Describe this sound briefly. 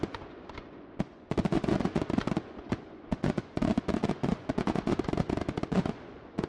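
Aerial firework shells bursting in a display.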